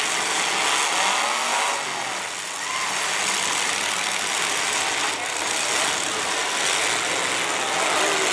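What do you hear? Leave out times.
Many demolition derby cars' engines running and revving hard together: a loud, continuous din of overlapping engines whose pitches rise and fall as the drivers accelerate and back off.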